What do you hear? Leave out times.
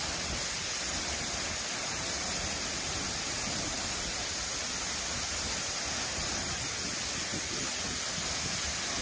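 Helmcken Falls, a tall waterfall partly encased in ice, pouring onto its ice cone: a loud, steady rush of falling water.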